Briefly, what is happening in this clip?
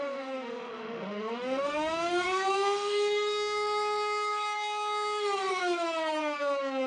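Air-raid siren sounding an alert wail in two cycles.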